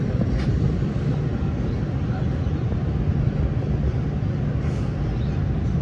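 Steady low outdoor rumble, mostly wind on the microphone.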